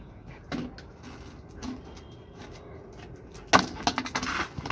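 A round plate knocking and scraping on a concrete floor as a German shepherd puppy noses and paws at it. There are a few light knocks, then a louder run of clattering scrapes from about three and a half seconds in.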